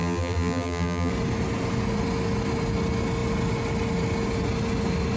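Liebert/Vertiv precision air-conditioning unit running with its compressor on: a steady mechanical hum with a constant mid-pitched tone.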